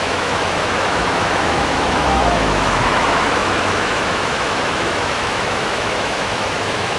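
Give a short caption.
Water rushing steadily over a sloping stone weir: a constant, even hiss.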